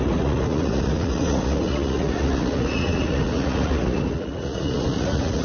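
Passenger train running along the track, heard from an open carriage door: a steady rumble of wheels on rail, with a few brief faint high squeals.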